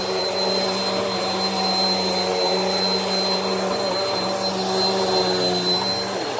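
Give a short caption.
Bissell PowerForce Helix upright vacuum cleaner running with a steady high motor whine while pushed over carpet.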